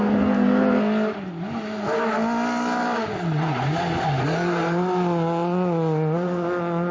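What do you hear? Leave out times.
Rally cars driven flat out on a tarmac stage: the engine note climbs and drops again and again as they rev through the gears and lift off for corners.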